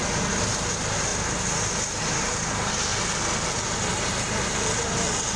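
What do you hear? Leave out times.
Helicopter running on the ground, steady and unchanging: a high, constant turbine whine over a low steady hum from the engines and rotor.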